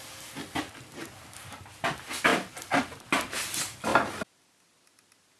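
Wood fire crackling and popping in the open firebox of a cast-iron wood stove: a quick, irregular run of sharp cracks that cuts off suddenly about four seconds in, leaving near silence with a few faint ticks.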